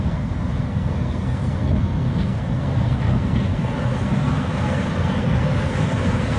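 Steam locomotive drawing slowly towards the platform, heard as a steady low rumble.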